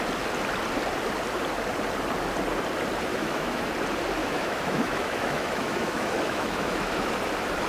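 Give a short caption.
Flowing water of a stream or river: a steady, even rush that does not change.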